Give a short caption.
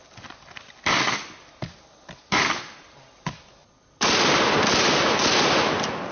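Street Sweeper 12-gauge revolving-drum shotgun fired repeatedly.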